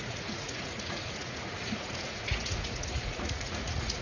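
Heavy rain falling steadily: a dense hiss of drops with many sharp little ticks of drops striking close by. A low rumble joins about halfway through.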